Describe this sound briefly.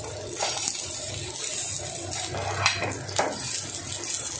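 Chicken kababs sizzling as they shallow-fry in oil on a flat iron tawa. Scattered clinks and scrapes come from a metal spoon and spatula against the pan as the kababs are turned.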